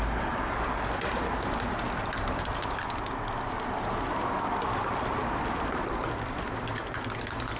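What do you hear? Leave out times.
Egg and corn sizzling in rectangular steel frames on a hot buttered griddle.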